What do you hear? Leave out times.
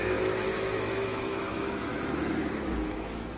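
A convertible sports car passing close by on a wet street.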